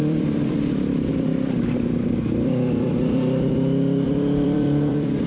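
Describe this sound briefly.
Benelli 600i's inline-four engine running under way at steady revs.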